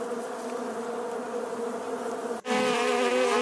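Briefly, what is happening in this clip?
Bees buzzing.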